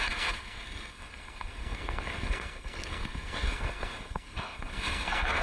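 Jacket fabric rustling and brushing against the body-worn camera's microphone, with scattered small clicks. A louder rub against the microphone comes near the end.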